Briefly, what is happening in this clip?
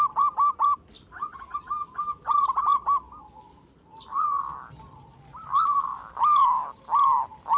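Zebra dove (perkutut lokal) singing.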